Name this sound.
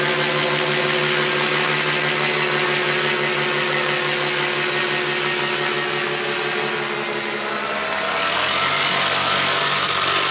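paramotor engine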